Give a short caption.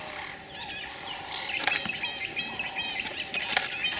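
Several birds chirping and calling.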